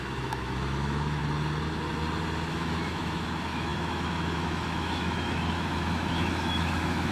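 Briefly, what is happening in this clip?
Farm tractor's diesel engine running under load as it drags a rotary tiller through flooded paddy mud, with the churning, splashing noise of the tiller and wheels in the water.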